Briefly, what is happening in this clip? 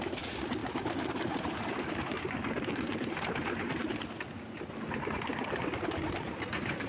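A loft of domestic pigeons cooing steadily, with scattered sharp clicks and wing flaps as birds are driven out of their wire cages with a stick.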